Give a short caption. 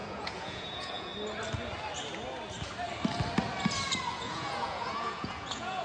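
A basketball bouncing on a hardwood gym court during play, with knocks scattered through.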